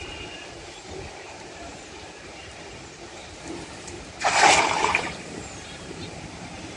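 A hand-thrown cast net landing on pond water: one splash a little past halfway through, lasting under a second and standing well above the quiet background.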